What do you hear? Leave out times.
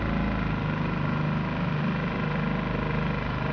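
Small outboard motor on a solo skiff running steadily under way at trolling speed.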